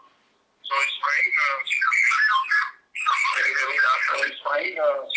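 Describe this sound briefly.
A person's voice coming over a poor video-call audio link, thin and tinny, with the lows missing, and broken up so that no words come through clearly.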